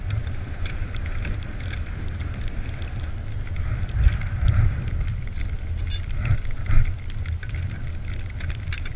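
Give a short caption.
Ski-touring gear being handled: scattered clicks and metallic rattles as ski crampons are fitted to touring ski bindings, over a steady low rumble.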